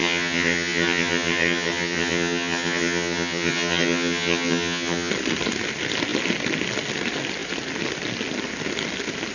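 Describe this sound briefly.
Steady rain falling, an even, dense hiss of drops.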